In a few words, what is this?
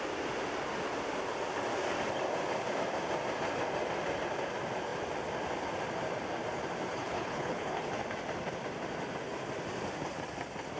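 freight train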